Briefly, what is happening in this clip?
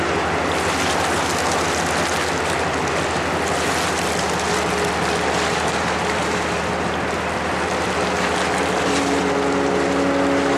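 Steady low diesel drone of the passing container ship and its harbour tug, heard across the water, with a wash of wind and water noise.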